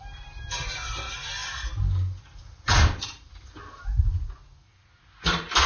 Screen door with spring opening and closing
Screen-door-with-spring, screen-door-opening-and-closing, Screen-door